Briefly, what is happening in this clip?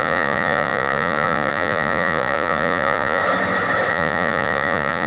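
Air compressor running steadily for spray-finishing.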